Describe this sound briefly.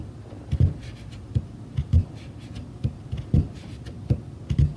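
Oxford punch needle stabbing wool yarn through monk's cloth stretched on a frame.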